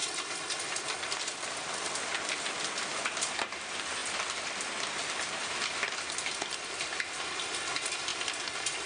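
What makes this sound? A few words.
rain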